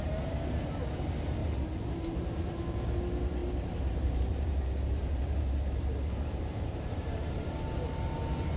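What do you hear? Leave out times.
Scania single-deck bus with a ZF automatic gearbox running under way.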